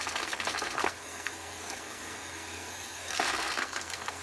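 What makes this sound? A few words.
vacuum cleaner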